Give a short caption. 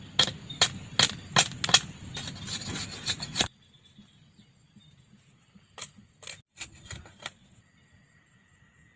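Sugarcane stalks being chopped with a blade.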